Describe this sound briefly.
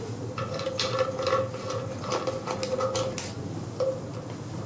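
A whip antenna being screwed by hand onto a threaded metal antenna connector of a cell-phone jammer: faint, irregular small clicks and light scraping of the threads and fingers on the metal case.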